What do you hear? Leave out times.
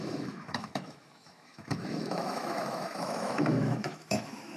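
Skateboard wheels rolling over asphalt and skatepark ramps, with sharp clacks of the board popping, hitting the ramps and boxes, and landing, many times over.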